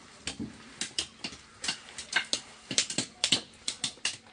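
Raw cashew nuts being cracked open by hand, a small hammer striking the nuts on a stone: a quick, irregular run of sharp taps, several a second.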